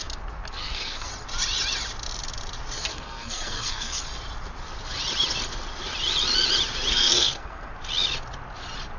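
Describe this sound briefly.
The electric drive motor and geartrain of a 1/18-scale Axial Capra UTB18 RC rock crawler whining in stop-start bursts as it climbs over rocks, the pitch rising and falling with the throttle.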